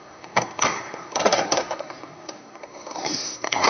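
Heavy steel gears and bearings knocking and clinking against the transaxle case as the differential and countershaft are set into it by hand. A handful of sharp knocks, loudest about a second in and again just before the end.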